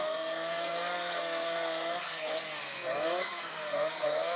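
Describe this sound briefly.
Two-stroke chainsaws carving wood, the engines revving up and down with each cut, at times more than one saw running at once.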